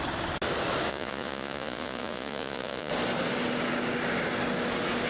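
Several tractor diesel engines running as the tractors move slowly in a column: a loud, steady rumble. A brief dropout comes about half a second in, and a steady hum comes in about two seconds in.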